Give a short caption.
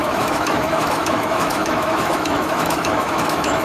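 Automatic welded wire mesh roll making machine running: a steady, rapid mechanical clatter of its wire-feed and welding strokes as it welds mesh and winds it onto a roll.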